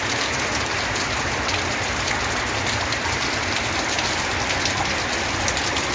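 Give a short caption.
Heavy rain falling steadily on clay-tiled roofs and a cobbled street: an even hiss made of countless close drop ticks.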